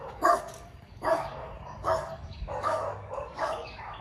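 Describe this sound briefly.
A dog barking repeatedly.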